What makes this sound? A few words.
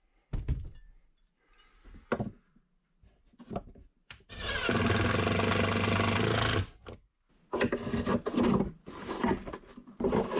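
cordless drill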